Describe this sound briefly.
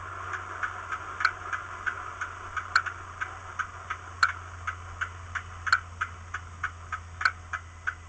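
Model diesel sound from a Howes DCC decoder in a Hornby Class 60, played through a bass reflex speaker: the Class 60 engine idling with a steady low hum under a higher drone.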